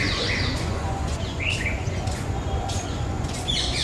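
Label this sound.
birds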